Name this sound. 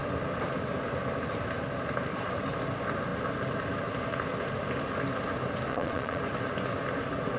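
wok stir-frying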